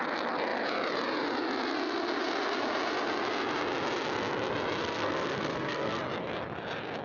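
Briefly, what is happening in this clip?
Lockheed Martin F-35A's Pratt & Whitney F135 turbofan running as the fighter flies a demonstration pass.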